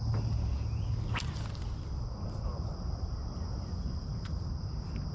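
Insects buzzing steadily at a high pitch over a low, steady rumble, with one sharp click about a second in and a few fainter ticks.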